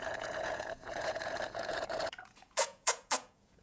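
A long slurp of an iced drink through a straw, steady with a brief break about a second in, stopping about two and a half seconds in; then three short sharp sounds in quick succession.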